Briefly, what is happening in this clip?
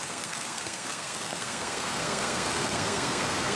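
Steady rain falling.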